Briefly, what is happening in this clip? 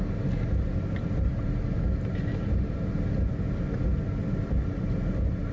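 Chinese diesel air heater running steadily: a low, even mechanical hum from its combustion fan and burner.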